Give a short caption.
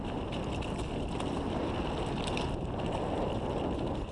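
Riding noise from a mountain bike on a gravel forest track: wind rushing over the camera microphone and tyres rolling over loose stones, steady throughout, with a few short knocks from bumps in the track.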